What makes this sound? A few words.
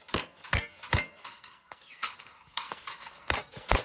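pistol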